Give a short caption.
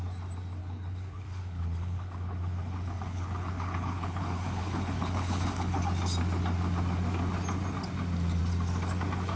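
Komatsu D51PX crawler bulldozer's diesel engine running steadily under work.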